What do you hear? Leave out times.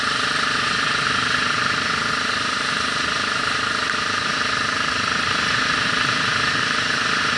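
Vehicle engine running steadily while driving, with no speeding up or slowing.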